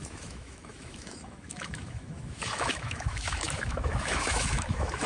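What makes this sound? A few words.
water splashing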